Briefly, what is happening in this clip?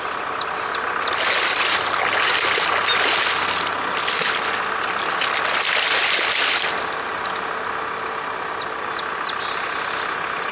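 Outdoor riverbank ambience: a steady distant mechanical hum with birds chirping now and then.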